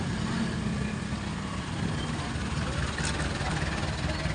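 Busy market-street ambience: a steady low engine rumble with indistinct voices of people around.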